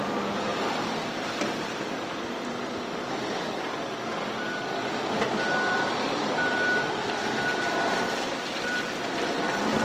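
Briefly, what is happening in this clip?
Forklift engines running and revving as the machines move about.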